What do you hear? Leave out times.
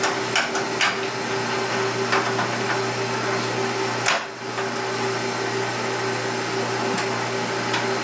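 Wood lathe running slowly while a Forstner bit bores into a pepper mill blank.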